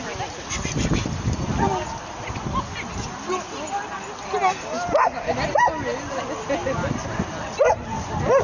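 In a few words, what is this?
dog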